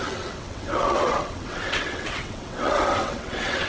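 A man's faint, heavy breathing from exertion, with an exhale about once a second.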